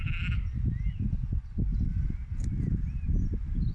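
A sheep bleats once, briefly, just after the start, over a loud, uneven low rumble that runs throughout, with a few faint high chirps later on.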